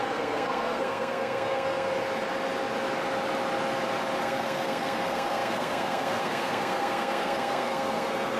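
Steady hum and hiss of running factory machinery, with a few constant whining tones and no press strokes or feed movements: the hitch feed press is standing stopped at its batch count.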